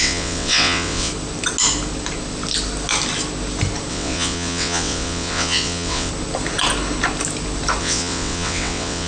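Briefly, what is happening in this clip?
Sticky chewing and mouth clicks from a man eating thick Vegemite by the spoonful, along with the spoon scraping and tapping in the jar.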